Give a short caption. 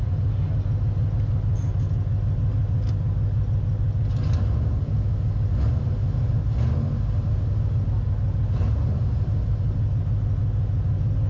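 Drift car engine running steadily at low revs.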